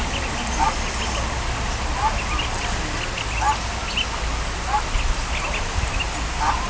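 Mallard hen and ducklings calling: short, soft calls roughly once a second, with fainter high chirps in between.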